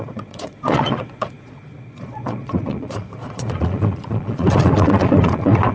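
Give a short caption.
Metal engine parts clinking and knocking under hand work as the top end of a 3.6 L LLT V6 is dismantled and a cylinder head comes off. Scattered sharp clicks.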